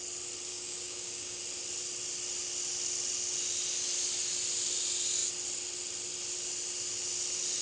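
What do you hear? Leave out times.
Belt grinder running with a steady hum while a nakiri blade is ground against a 120-grit belt.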